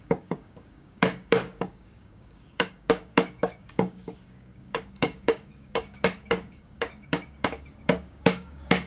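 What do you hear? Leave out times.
Wooden mallet striking a carving chisel as it cuts into a wooden panel.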